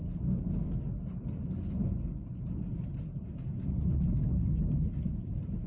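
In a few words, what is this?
thunder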